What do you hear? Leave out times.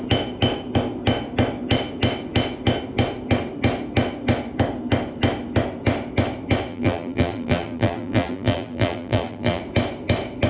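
A steady burner roar.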